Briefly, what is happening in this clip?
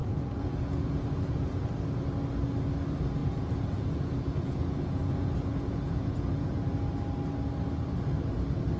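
Cabin noise of an Embraer E190 airliner in flight: the steady drone of its GE CF34 turbofan engines and rushing air, with a few steady hum tones running through it.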